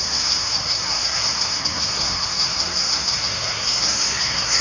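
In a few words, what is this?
insect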